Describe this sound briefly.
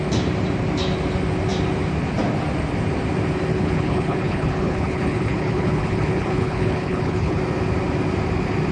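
Heavy machinery engine running steadily with a low hum.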